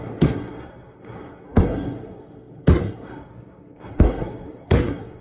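A Moorthy Antiquity 100-shot firework cake firing: six sharp bangs at uneven gaps of roughly a second, each trailing off before the next.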